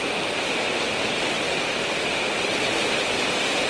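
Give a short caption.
Steady rush of wind over a bike-mounted camera's microphone on a fast downhill ride, mixed with the bicycle tyres rolling on asphalt.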